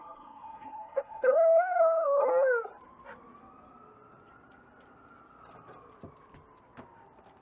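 A wolfdog gives one howl about one and a half seconds in, rising and then wavering down, over a faint ambulance siren wailing slowly down and up again. After the howl only the siren goes on, with a few light clicks.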